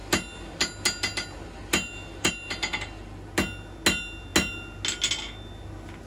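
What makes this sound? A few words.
hammer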